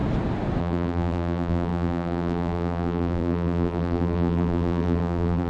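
Steady rushing noise of wind on the microphone mixed with ocean surf breaking on the shore.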